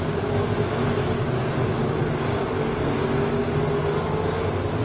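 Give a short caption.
A pack of FASTRAK crate late model dirt cars racing around the oval, their crate V8 engines blending into one loud, steady drone that rises and falls a little as the pack goes around.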